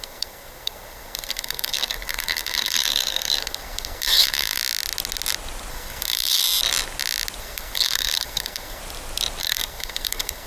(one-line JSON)
{"title": "Vilnius, Lithuania, communal gardens - Creaking Tree", "date": "2021-10-06 15:58:00", "description": "A beautiful sunny autumn day, close to Vilnius. Little forest close to the field. I went mushroom picking, but found only this creaking tree.\nI have used a Zoom H5 recorder with stereo microphone and one piezo microphone.", "latitude": "54.83", "longitude": "25.32", "altitude": "151", "timezone": "Europe/Vilnius"}